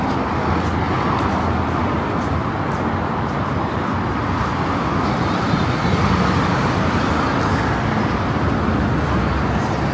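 City street traffic noise: a steady wash of passing cars and road rumble, growing a little louder near the end.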